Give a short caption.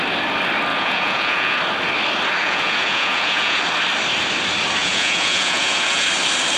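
Boeing 747-400's four Rolls-Royce RB211 turbofans on landing approach, passing low overhead.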